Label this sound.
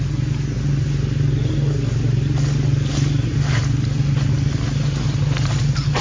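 engine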